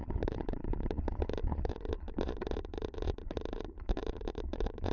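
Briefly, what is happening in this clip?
Mountain bike riding over dirt singletrack: a steady rumble of tyres on the trail with constant clattering and rattling from the bike over the bumps.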